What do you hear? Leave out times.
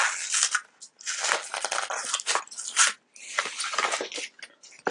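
Paper wrapping being handled and torn open by hand: a busy run of irregular crinkling, rustling and ripping.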